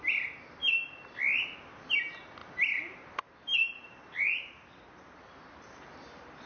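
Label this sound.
thrush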